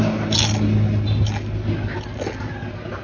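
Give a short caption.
Crisp kangkong (water spinach) chips being bitten and chewed, with several sharp crunches at uneven intervals.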